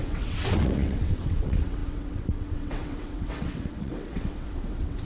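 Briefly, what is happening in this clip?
Footsteps and camera handling noise as a person walks with a GoPro.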